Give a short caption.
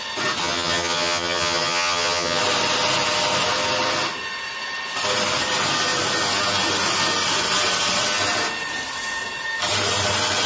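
Lely A4 milking robot running while it milks a cow.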